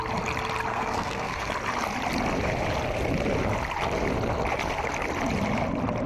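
Water rushing and gurgling against a submerged camera alongside the hull of a clinker-built wooden sailing dinghy, an even, steady wash of water noise.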